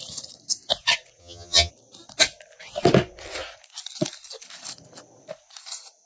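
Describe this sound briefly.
Glossy slime being stretched, squeezed and kneaded by hand, giving a quick run of sticky pops and crackles.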